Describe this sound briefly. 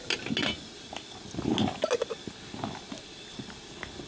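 Pots and utensils knocking and clinking.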